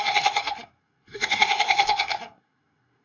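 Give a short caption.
Goat bleating.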